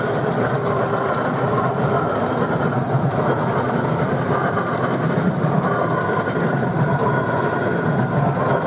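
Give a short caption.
Romney, Hythe & Dymchurch Railway 15-inch-gauge miniature steam train, hauled by loco No. 2 "Northern Chief", arriving and running over a level crossing.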